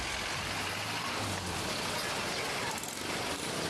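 Steady street traffic noise, with a vehicle engine humming.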